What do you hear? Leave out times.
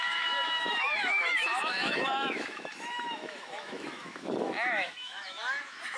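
A group of voices, many high-pitched, talking and calling out over one another.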